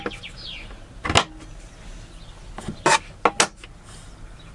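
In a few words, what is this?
table catch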